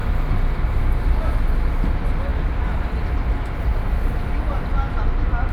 上海浦東新區 - in the square
Sitting in the square next to the, Discharge, The crowd, Traffic Sound, Binaural recording, Zoom H6+ Soundman OKM II